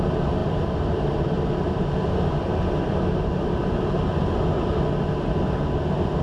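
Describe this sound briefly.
Single-engine light aircraft's engine and propeller running steadily in flight, heard inside the cockpit: a loud, even drone with a few steady tones over it.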